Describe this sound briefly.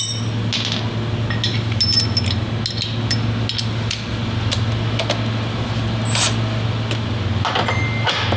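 Wrenches and bolts working on a steel engine-mount bracket: scattered metallic clicks and clinks over a steady low hum.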